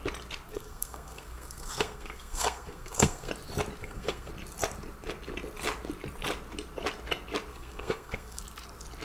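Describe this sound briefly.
Close-miked chewing and mouth sounds of someone eating rice, seaweed soup seaweed and gondre (Korean thistle greens): a continuous run of small wet clicks and soft crunches.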